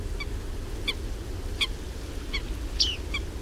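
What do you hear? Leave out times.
Bearded reedlings calling.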